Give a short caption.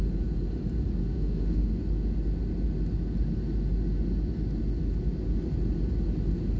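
Jet airliner cabin noise on final approach: a steady low rumble of engines and rushing air, with a faint high whine.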